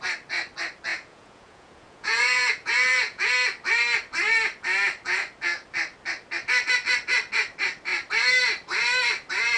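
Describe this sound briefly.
A hand-blown duck call giving hunting-style ('meat') calling: strings of rapid quacks that fall in pitch across each run.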